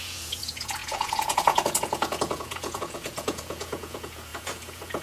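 Carbonated Monster energy drink pouring from a can into a glass: rapid glugging and fizzing that is busiest for the first couple of seconds, then thins out as the pour slows.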